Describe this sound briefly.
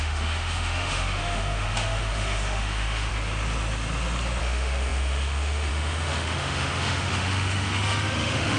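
Steady low rumble of a large running vehicle.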